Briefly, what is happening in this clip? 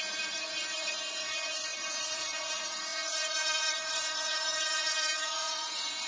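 Motors driven by a CNC motion controller running steadily: a whine of several steady tones over a hiss.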